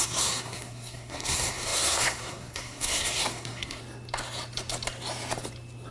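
A road-bike tyre bead being worked off the rim by hand, rubber scraping and rubbing against the rim in short, irregular bursts. The tyre is a stiff one, hard to get off.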